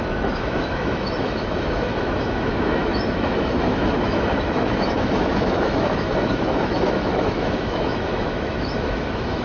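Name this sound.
freight train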